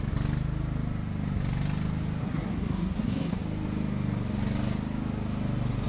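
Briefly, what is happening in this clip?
An engine running steadily, a low continuous drone with no change in pitch.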